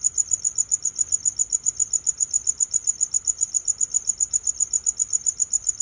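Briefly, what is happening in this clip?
Crickets chirping in a steady, high-pitched, evenly pulsed trill that keeps the same rhythm throughout.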